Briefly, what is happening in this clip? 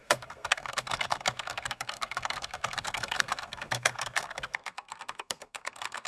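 Typing on a computer keyboard: a fast, irregular clatter of keystrokes with a couple of brief pauses.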